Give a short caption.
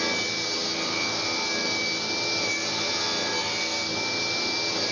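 Table saw running with a steady high whine while ripping wooden strips lengthwise in several passes; the cutting noise swells and eases as each piece is fed through the blade.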